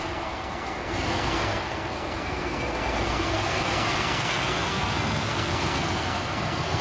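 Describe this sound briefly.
OO-gauge model Class 37 diesel locomotive with a DCC sound decoder.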